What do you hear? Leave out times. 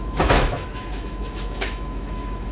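Oven rack and pie tins knocking as a pie crust is set into an open oven and another taken out: a few separate knocks.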